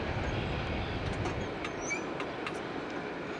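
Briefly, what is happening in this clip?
Steady rumble of a departing freight train.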